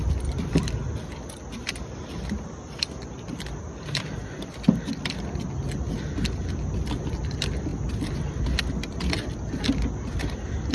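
Footsteps and light irregular clicks and knocks on the wooden plank deck of a suspension footbridge, over a steady low wind rumble on the microphone.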